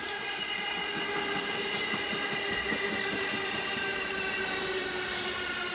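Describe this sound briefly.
R46 subway train running on the rails.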